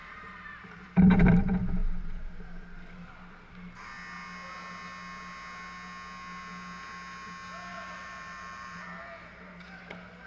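A loud bang close by about a second in, ringing away over a second, then the rink's scoreboard buzzer sounding one steady buzz for about five seconds.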